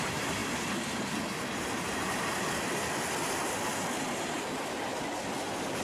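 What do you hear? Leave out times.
Norfolk Southern freight train's cars rolling steadily past: a continuous loud rushing and rumbling of steel wheels on the rails.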